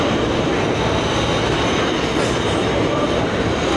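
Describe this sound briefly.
Bombardier R179 subway train running past an underground station platform. Its steel wheels rumble steadily and loudly on the rails.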